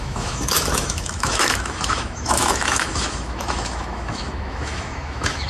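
Footsteps crunching over scattered rubble and broken plaster, then on gritty concrete: a run of uneven crunches, loudest about half a second in and again around two and a half seconds in.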